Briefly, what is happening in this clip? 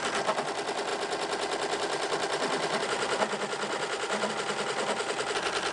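Multi-needle embroidery machine stitching into a hooped sweatshirt.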